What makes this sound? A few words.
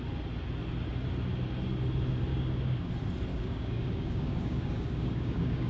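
car interior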